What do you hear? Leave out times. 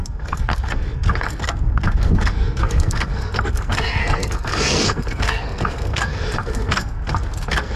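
Hydraulic jack being pumped to lift the rear of a car: a long run of irregular mechanical clicks and knocks from the jack as the car rises.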